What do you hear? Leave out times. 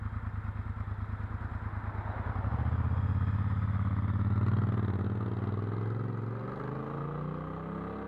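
Triumph Speedmaster 1200's parallel-twin engine.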